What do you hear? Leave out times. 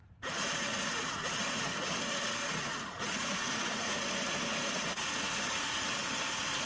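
Power drill spinning a small wire brush bit inside a threaded bolt hole in the engine bracket, scrubbing it clean before re-applying epoxy.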